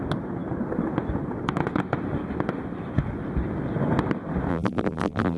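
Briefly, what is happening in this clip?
Fireworks display: aerial shells bursting one after another, many bangs and crackles in quick succession with no let-up.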